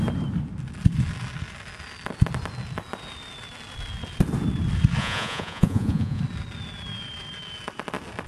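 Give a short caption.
Fireworks display: aerial shells bursting with deep booms and sharp cracking reports.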